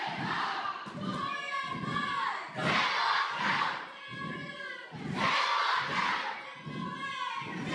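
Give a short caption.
Haka performed by a children's kapa haka group: many young voices chanting and shouting in unison over rhythmic thumps of stamping and slapping.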